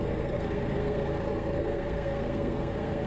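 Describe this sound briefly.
Farm tractor's engine idling steadily, with a strong constant hum, while it holds a round hay bale up on its front loader.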